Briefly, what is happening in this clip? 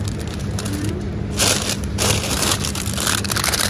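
Plastic wrappers of frozen ice cream bars crinkling and rustling as hands pick through them in a freezer chest.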